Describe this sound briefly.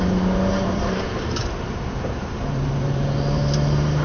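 BMW 135i's N54 twin-turbo straight-six engine pulling through the gears.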